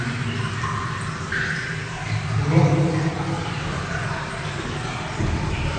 Feeling the remoteness in the underground mine. We are far from everything and deeply underground. Water is falling in the tunnel in a distant and melancholic constant rain.